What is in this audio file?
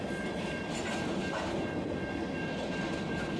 Railroad Crossing and Freight Train Passes
Cars and a motorcycle cross track just before the crossbuck begins to clang and a freight train rumbles past for about 5 minutes.
rail, car, traffic, train, crossbuck, freight, motorcycle, clang, railroad, tracks, field-recording